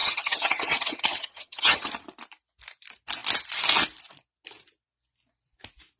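Foil wrapper of a Prizm football retail pack being torn open and crinkled by gloved hands: dense crackling for about two seconds, then a few shorter crinkles that die away about four and a half seconds in.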